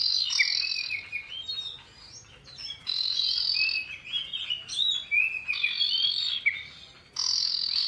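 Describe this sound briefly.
Common iora (cipoh) calling.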